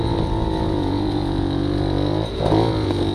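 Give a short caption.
280cc two-stroke trials motorcycle engine running under load as the bike is ridden, its pitch rising and dipping again and again with the throttle.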